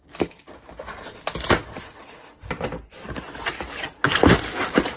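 A folding knife cutting through packing tape on a cardboard mailing box and the flap being ripped open: irregular scraping and tearing, loudest about four and a half seconds in.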